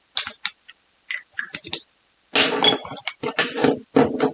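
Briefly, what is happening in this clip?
Small clicks and rustles from a pen and a paper worksheet being handled on a table.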